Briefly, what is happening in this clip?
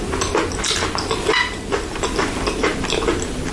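Close-miked, messy eating of a whole ripe Jamaican mango: irregular wet bites, smacks and squelches as the juicy flesh is bitten and sucked off the fruit.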